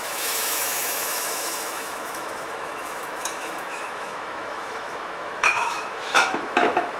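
Roasted pearl millet grains pouring off a steel plate into a stainless-steel mixer-grinder jar, a hissing rush mostly in the first two seconds. Later comes a run of metal clinks and knocks as the steel jar is handled and set onto the mixer base.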